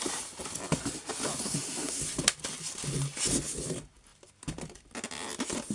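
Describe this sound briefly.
Cardboard box and styrofoam packing insert scraping and rubbing as they are handled and pulled apart, with plastic wrapping crinkling, in irregular bursts separated by short pauses.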